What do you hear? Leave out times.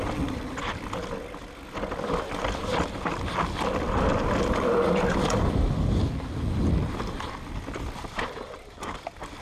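Magura MT7 four-piston hydraulic disc brakes on a downhill mountain bike juddering under braking: a humming drone that swells and fades several times as the brakes are applied. Under it is the rumble of knobby tyres on a dirt trail and wind. The rider doesn't know what causes the judder.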